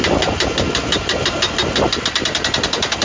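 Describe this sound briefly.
Rail tie spiker machine driving spikes into the ties to fasten them to the rail.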